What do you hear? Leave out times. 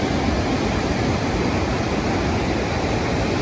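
Ocean surf breaking and washing along the shore, with wind rushing on the microphone.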